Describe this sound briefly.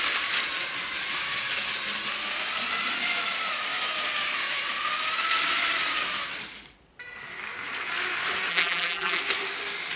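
Vintage 9V Lego train motors running along the track, a whine that wavers in pitch over a rattling rumble.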